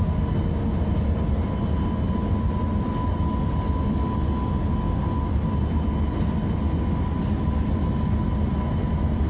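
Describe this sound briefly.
Low-floor passenger train running along the track, heard from inside the driver's cab: a steady low rumble with a steady high whine that holds one pitch.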